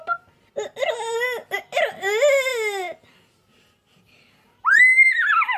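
A child's high voice making play sounds for toy animals: short squeaky cries, then a run of wavering wailing cries, and about four and a half seconds in one long high call that rises then falls, like a whinny.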